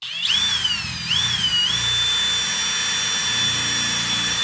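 Brushless cordless drill driving a countersink bit into a softwood block. The motor whine starts about a quarter second in, dips and wavers in pitch for the first couple of seconds, then holds steady until the drill stops sharply at the end.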